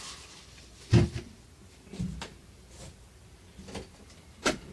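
Remington 870 Tac-14 shotgun set down on a towel-covered table: a single dull knock about a second in. Faint handling sounds follow, and a light click comes near the end.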